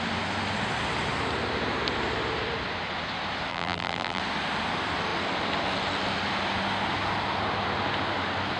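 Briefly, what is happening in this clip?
A slow procession of Corvettes rolling past, their V8 engines rumbling over tyre noise on the pavement.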